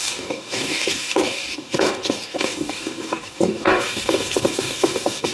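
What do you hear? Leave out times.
Paper towel wiping Danish oil over the surface of a wooden ash box: a steady rubbing hiss, broken by half a dozen short knocks as the box and oil can are handled on the wooden bench.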